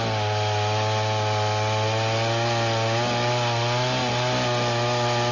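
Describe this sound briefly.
Two-stroke chainsaw with a long bar running at full throttle while making the felling cut through the base of a thick tree trunk.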